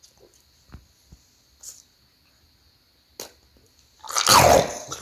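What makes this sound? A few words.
dog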